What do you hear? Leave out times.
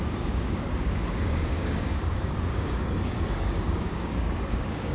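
Road traffic on a multi-lane city street: a steady low rumble of passing cars, swelling as vehicles go by.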